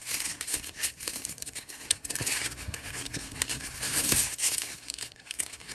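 Tissue paper crinkling and rustling with small irregular plastic clicks as a plastic action figure is handled and its helmet is pushed onto the head.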